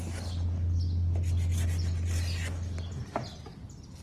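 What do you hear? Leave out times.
Serrated kitchen knife scraping and cutting through soft bread dough on parchment paper over a wooden board, with small scrapes and paper rustles as the dough is handled.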